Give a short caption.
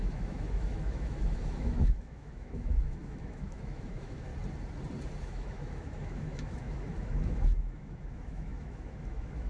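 Car driving, with a steady rush of road and tyre noise.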